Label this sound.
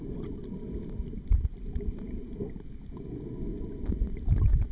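underwater water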